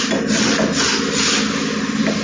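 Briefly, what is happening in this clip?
Bolts being run into an automatic transmission valve body with a hand-spun T-handle socket wrench on a long extension: scattered sharp metal clicks and scraping.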